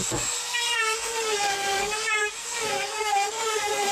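Compact trim router cutting along the edge of a wooden frame: a steady high whine whose pitch wavers as the bit takes the wood, with one brief knock about half a second in.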